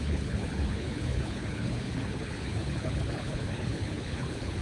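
Steady ambience of a large city-square fountain, water jets and falling water splashing, under a low, restless rumble.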